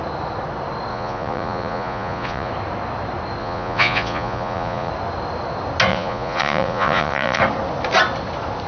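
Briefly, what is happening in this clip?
Metal clanks and knocks as the upright and log clamp on a bandsaw sawmill bed are set and adjusted.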